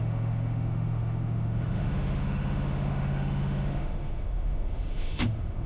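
MAN Kat 4x4 truck's diesel engine running steadily under way, a low drone heard from inside the cab, its note shifting twice. One sharp click about five seconds in.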